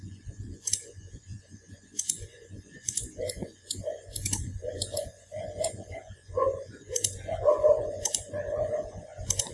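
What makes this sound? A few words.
computer mouse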